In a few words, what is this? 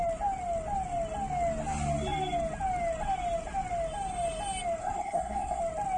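siren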